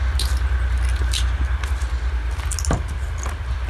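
Handling noise on a handheld camera: a low steady rumble with a few short rustles and clicks as a hand works at a boarded-up wooden cabin door.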